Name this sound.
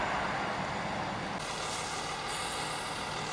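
diesel train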